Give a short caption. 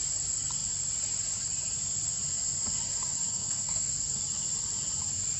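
Steady, high-pitched drone of forest insects.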